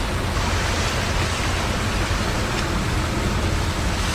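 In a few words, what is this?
waves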